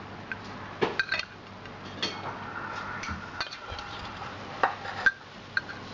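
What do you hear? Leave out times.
Kitchen knife and fork clicking and tapping against a plastic cutting board and a ceramic plate as braised pork ear is sliced and served, in irregular taps throughout.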